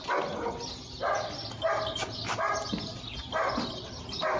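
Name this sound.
dog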